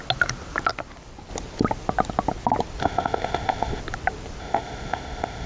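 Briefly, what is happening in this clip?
Muffled gurgling of water and bubbles around an action camera's sealed waterproof case as it is dunked under the pool surface.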